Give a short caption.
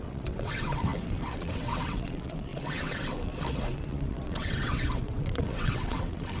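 Spinning reel being cranked to bring in line, its gears whirring and clicking in irregular spurts, over a steady low rumble of wind on the microphone.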